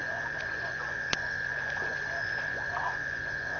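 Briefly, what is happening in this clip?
A chorus of frogs croaking at a waterhole at night, in runs of quick repeated pulses, over a steady high-pitched drone.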